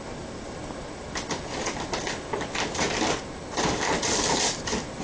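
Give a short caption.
A bag rustling and crinkling in irregular bursts as a cat plays in it, with short pauses between flurries.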